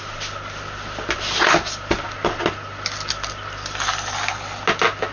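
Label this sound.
handling noise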